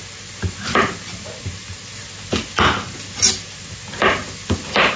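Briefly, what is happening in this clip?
A chef's knife cutting a courgette on a marble board, each stroke ending in a sharp click of the blade on the stone.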